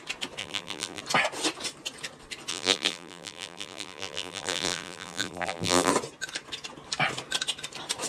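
Close-miked eating sounds: a quick run of wet chewing and lip-smacking clicks, with a longer, louder stretch about five and a half seconds in.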